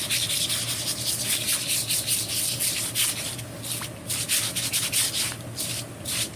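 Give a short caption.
Wire brush scrubbing a wet, burned wooden board with rapid scratchy back-and-forth strokes, scouring the carbon out of Lichtenberg burn channels.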